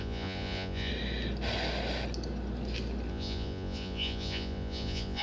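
Soft, wet eating sounds: a person chewing and taking a mouthful of noodles from chopsticks, with a few faint clicks. A short, louder sound comes near the end.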